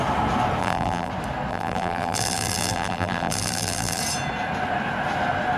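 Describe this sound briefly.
TriMet MAX light rail train running along the track, with a steady whine and squeal from its motors and wheels that drifts slightly in pitch.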